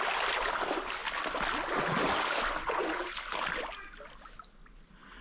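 Footsteps wading and sloshing through shallow creek water and mud, dying down about four seconds in.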